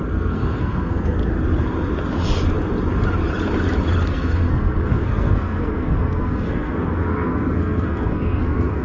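Outdoor wind rumble buffeting an action camera's microphone, a steady low blustering with a faint hiss above it.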